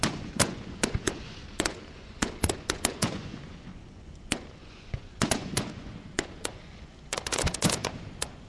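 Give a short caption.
Fireworks display.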